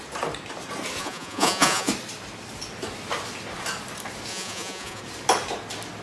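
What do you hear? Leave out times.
Hands working a seafood boil at the table: irregular short cracks, clicks and knocks of crab shells, dishes and utensils.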